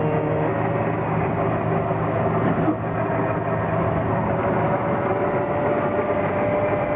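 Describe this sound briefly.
Small amusement-park track-ride car running along its guide rail: a steady mechanical hum and rumble, with a faint held whine.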